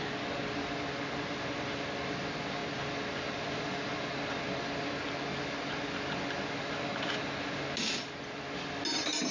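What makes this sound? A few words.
metal tools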